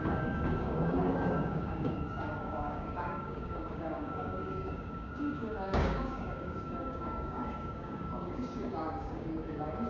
I guess these whistling sounds are caused by train created winds blowing through something flute-like in the tunnel. It's impossible to see but it does correlate with the trains entering and leaving the station. Somewhat eerie. Nobody else seems to pay it any attention though.
Islington, London, UK, 8 February 2018, 12:08